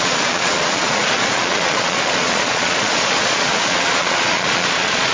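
Ocean surf breaking on a beach, heard as a steady, even hiss of white water with no separate wave crashes standing out.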